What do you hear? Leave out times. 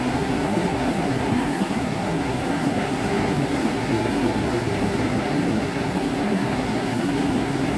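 Surf breaking and washing up a sandy beach: a steady, unbroken rushing noise.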